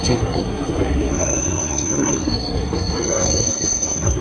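Indian Railways passenger train running along a station platform: a steady low rumble of the carriage, with thin high-pitched metallic squeals that come and go, switching between two pitches every second or so.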